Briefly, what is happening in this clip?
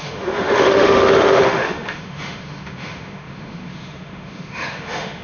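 Electric sewing machine stitching a seam through two pinned layers of fabric, sewn slowly in short runs.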